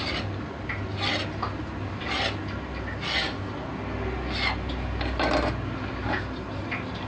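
Kitchen knife cutting thin rolled dough on a marble slab, the blade scraping the stone in short strokes about once a second, the loudest a little past halfway.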